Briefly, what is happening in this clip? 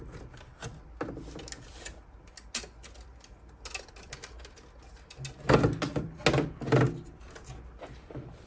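Hands handling a display panel, wiring and small tools on a wooden desk: scattered light clicks, taps and rustles, with a few louder knocks of parts being set down.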